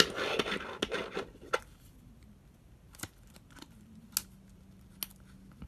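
Clear plastic coin-album pocket pages rustling and crinkling as they are handled, for about the first two seconds. Then a few separate sharp clicks as a 50p coin is pressed into a plastic pocket.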